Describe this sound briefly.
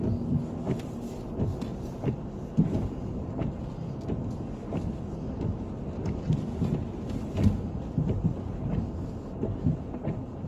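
Cabin noise of a 2007 Suzuki Escudo on all-terrain tyres crawling along a rough, wet 4WD track: a steady low rumble from the engine and tyres, broken by frequent knocks and thumps as the body and suspension jolt over ruts and stones.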